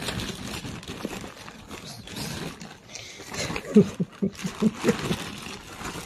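Thin plastic carrier bag crinkling and rustling, with cardboard medicine boxes shuffling inside it, as a hand rummages through it and a cat climbs in. About three and a half seconds in, a quick run of six or seven short, low vocal sounds rises above the rustle.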